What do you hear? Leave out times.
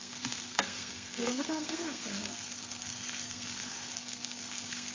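Fried rice sizzling in a nonstick frying pan while a spatula stirs, tosses and scrapes it in irregular strokes. A steady low hum runs underneath.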